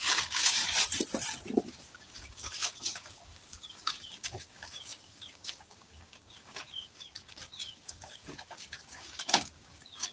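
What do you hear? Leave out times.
Goat kids browsing on cut leafy branches: leaves rustling and crackling as they pull at them, in many short scattered bursts. Occasional animal calls sound in the background.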